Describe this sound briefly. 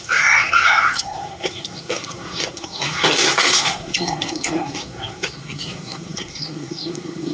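Chickens clucking in the background over close eating sounds: clicks, lip smacks and chewing.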